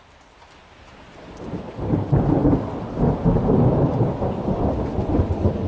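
Thunder with rain: near silence at first, then the thunder builds from about a second in, stays loud for a few seconds and eases off near the end, with rain hissing underneath.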